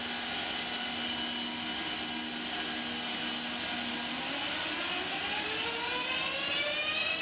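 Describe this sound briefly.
Electric train's traction drive whining over rolling noise: a steady hum.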